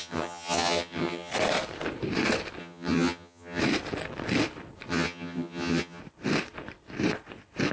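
A person biting and chewing crisp food: a run of loud crunches, about one and a half a second, coming a little faster near the end.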